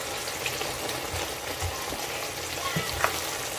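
Pan of pumpkin leaf stew with fish simmering with a faint, steady sizzle while a wooden spoon stirs it, with a few soft clicks about a second apart in the second half.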